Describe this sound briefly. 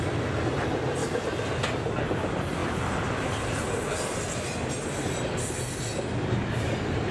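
Double-stack container well cars of a freight train rolling past close by: a loud, steady rumble of steel wheels on rail, broken by scattered clicks.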